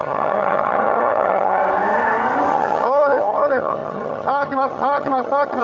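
Two drift cars sliding in tandem at high revs, engines running loud with tyre noise. After about three seconds the engine note rises and falls in quick repeated sweeps as the throttle is worked.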